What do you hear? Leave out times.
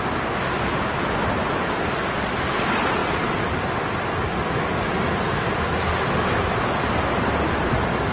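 Sea waves breaking and washing up a sandy beach: a steady rush of surf that swells gently in loudness.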